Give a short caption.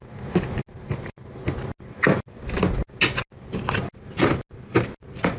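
Items being handled and set down during restocking and organizing.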